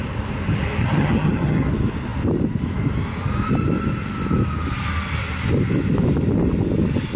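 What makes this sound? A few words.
jet airliner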